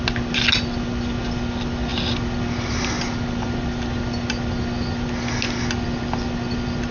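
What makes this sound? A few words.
hand tool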